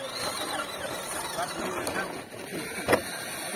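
Electric motor and gear drive of a 1/10-scale RC rock crawler whining as it crawls up a rock, with a sharp knock about two and a half seconds in.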